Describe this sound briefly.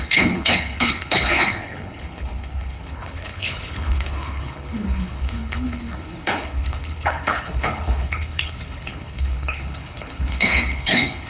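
Chopped garlic sizzling in oil in a stainless steel pot, stirred with kitchen tongs that tap and scrape against the pot in several runs of quick clicks.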